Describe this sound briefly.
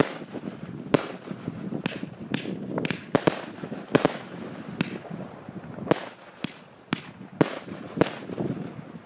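Cosmic Fireworks 'Flaming Phoenix' 133-shot single-ignition firework cake firing.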